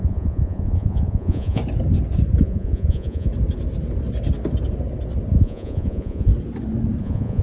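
Wind rumbling and buffeting on the microphone, with scattered faint scratches and ticks and a sharper click about two seconds in. A faint steady hum comes in near the end.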